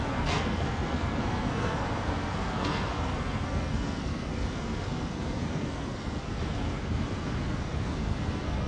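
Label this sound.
engine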